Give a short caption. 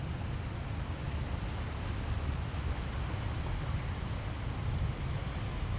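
Steady seaside ambience: a low wind rumble on the camera's microphone over an even hiss, with no distinct events.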